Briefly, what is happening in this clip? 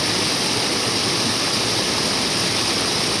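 Running water: a steady, unbroken rush that never changes in level.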